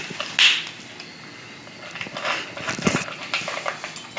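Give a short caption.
Great Dane puppy eating dry kibble from a bowl: irregular crunching and clicks of kibble against the bowl.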